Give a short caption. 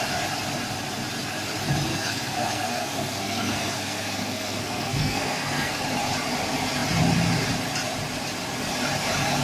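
PET bottle flake hydro extractor (dewatering dryer) running steadily: a loud, even mechanical whir and hiss, with a few brief low thumps.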